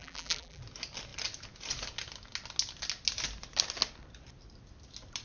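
A small clear plastic bag crinkling and rustling in the hands as it is handled and emptied. The rustling is irregular and stops about three and a half seconds in, leaving only a few faint ticks.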